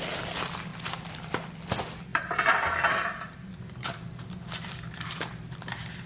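Plastic wrapper crinkling as a stack of paper tulip muffin liners is pulled out, then the paper liners rustling as they are separated and set into a metal muffin tin. The loudest crinkle comes about two and a half seconds in; the rest is small, scattered rustles and taps.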